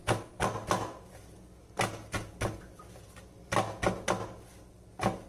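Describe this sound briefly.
Hands slapping and beating a stack of hot, freshly cooked parottas from the sides to separate the flaky layers.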